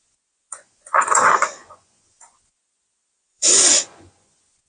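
A person's breaths close to the microphone: a short, choppy breath about a second in and a longer exhale just before four seconds in, with dead silence between them.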